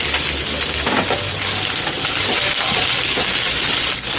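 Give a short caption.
Chopped onion and green chillies frying in hot oil over a mustard-seed and cumin tempering.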